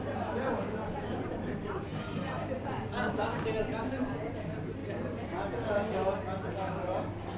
Binyamin mi-Tudela St, Acre, Israel - Falefel shop in Acre
Falefel shop in Acre